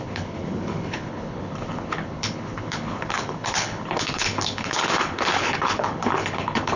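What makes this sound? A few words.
plastic bag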